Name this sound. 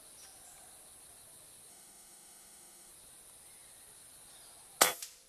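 gunshot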